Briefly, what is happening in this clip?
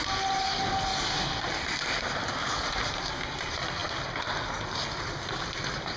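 Ice hockey play on a rink: skate blades scraping the ice under a steady rink noise, with sharp clacks of sticks and puck scattered throughout.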